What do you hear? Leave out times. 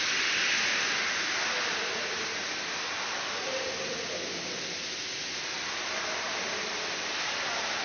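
Mitsubishi 6G72 3.0-litre V6 running on an engine stand, heard close up as a steady hissing mechanical noise.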